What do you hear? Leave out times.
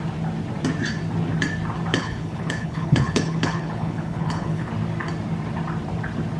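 Metal teaspoon stirring in a ceramic mug, clinking against its sides.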